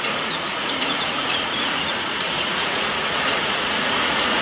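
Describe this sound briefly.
Freight train of container flat wagons rolling past, a steady noise of steel wheels running on the rails that grows gradually louder.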